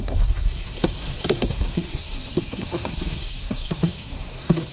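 Rubber car door weather strip being pressed and tapped back onto the door frame by hand: a series of irregular soft knocks and taps over a low rumble that is strongest near the start.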